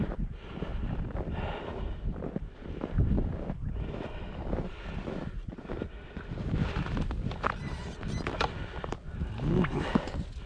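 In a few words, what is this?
wind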